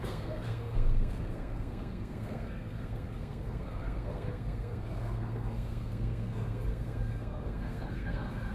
Walking in the subway station, Binaural recording, Zoom H6+ Soundman OKM II